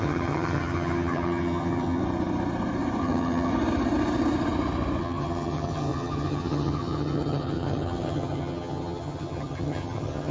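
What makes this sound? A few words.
freight train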